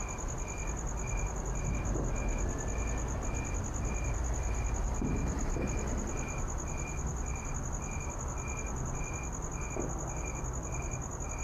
Emerald Dove Dr, Santa Clarita, CA, USA - 4th of July ambience
Several minutes of firework ambience from afar. A few closely explosions, but most softly in the distance.